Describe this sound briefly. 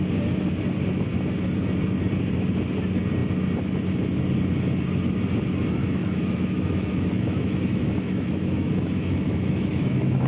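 Outrigger boat's engine running steadily at cruising speed, a constant low drone, with water rushing and splashing against the hull and outrigger float.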